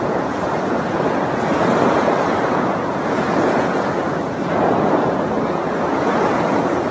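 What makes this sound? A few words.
lake waves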